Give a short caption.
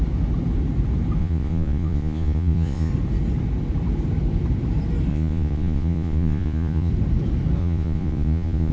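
Steady low rumble of an airliner's cabin noise, its engines and airflow heard from inside the cabin on final approach, with no change in level throughout.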